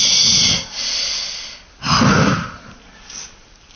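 A woman breathing heavily into a close handheld microphone while weeping. There is a long exhale at the start, then a second, shorter breath about two seconds in.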